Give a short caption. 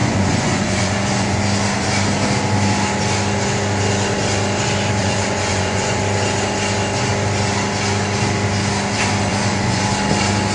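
Akaneks AKS 10 drum coffee roaster running: a steady hum of its electric motors and fans, with a few constant tones held throughout.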